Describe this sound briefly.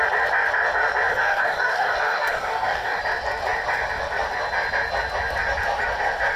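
Model steam locomotives with DCC sound decoders running, their small speakers playing steam sounds over the clatter of wheels on the track.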